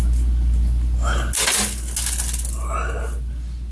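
Reptile soil poured from a cup into an empty clear plastic tub: a short rush of soil landing on plastic about one and a half seconds in, over a steady low hum.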